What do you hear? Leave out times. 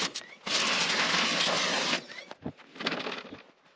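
Stanley SXPW22E electric pressure washer spraying in three short bursts as the trigger is pulled and released.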